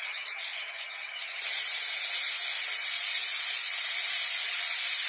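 Ginger-garlic paste sizzling in hot oil in a kadhai: a steady, even hiss.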